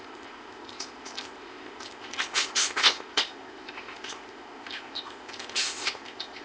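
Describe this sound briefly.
Eating sounds of a person eating with his hands: chewing and fingers working rice and shrimp on a plate, heard as scattered small clicks and crackles.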